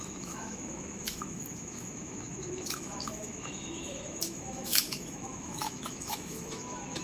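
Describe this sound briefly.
Close-miked chewing and mouth smacking of a person eating rice and chicken curry by hand, with many small wet clicks scattered through. Under it runs a steady low hum and a faint steady high whine.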